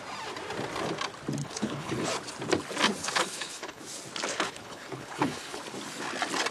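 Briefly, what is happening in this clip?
Wooden oars of a small rowboat dipping and pulling through choppy lake water, with irregular splashes at uneven intervals.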